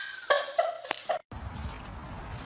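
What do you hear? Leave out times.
Dogs making noise in a house.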